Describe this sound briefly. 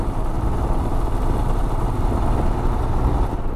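Royal Enfield Himalayan's single-cylinder engine running at a steady cruise, mixed with wind and road noise rushing over the camera microphone.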